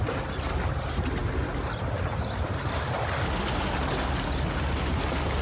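Steady wind on the microphone with water sloshing, over a constant low rumble.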